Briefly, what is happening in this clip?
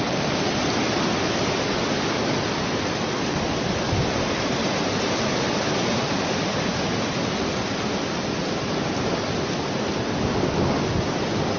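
Rain falling steadily in a thunderstorm, with a few louder swells of noise.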